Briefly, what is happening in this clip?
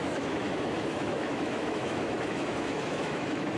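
Freight train of intermodal cars (container well cars and trailer-carrying flatcars) rolling past close by, its steel wheels on the rails making a loud, steady, unbroken rumble.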